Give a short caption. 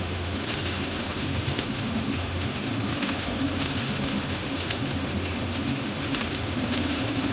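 Marinated galbi sizzling on an electric grill: a dense, steady sizzle full of sharp crackles and pops.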